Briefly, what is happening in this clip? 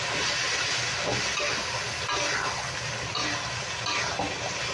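Metal spatula scraping and knocking against a metal wok as shrimp, carrots and green beans are stir-fried.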